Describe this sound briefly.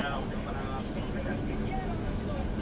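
Public bus engine and road noise heard from inside the cabin, with faint voices of passengers in the background.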